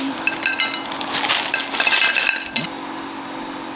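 Plastic candy wrapper being handled and opened: a run of sharp crinkles and clicks lasting about two and a half seconds, stopping near three seconds in.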